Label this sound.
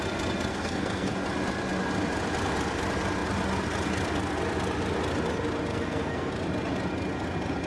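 freight train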